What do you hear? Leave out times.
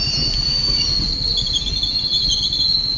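Passenger train coaches rolling past with a steady low rumble.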